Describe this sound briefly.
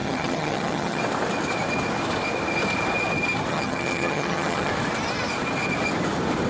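Cars of a 15-inch gauge ride-on railway rolling along the track, a steady rumble and clatter of small steel wheels on rail.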